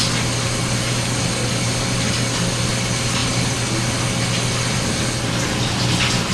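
Steady low machine hum, with a few faint clicks and plastic handling sounds near the end.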